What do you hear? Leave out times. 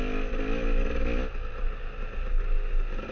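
Dirt bike engine revving up and down as it is ridden along a rough trail, the pitch rising and falling with the throttle, with wind buffeting the helmet-mounted microphone.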